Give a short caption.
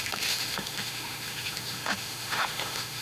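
Green glitter slime being kneaded and pressed by hand, giving faint, irregular sticky clicks and pops.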